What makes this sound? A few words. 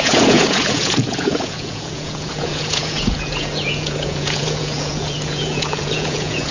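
water splashing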